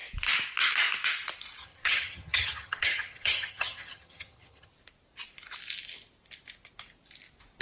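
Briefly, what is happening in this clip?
Small plastic containers being handled, snapped open and emptied onto slime: a string of sharp clicks and short rattles.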